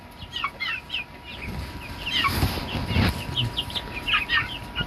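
A group of young chickens peeping, with many short high chirps overlapping and following one another.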